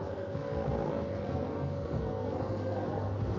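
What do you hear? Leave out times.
Stunt motorcycle engines running at steady high revs.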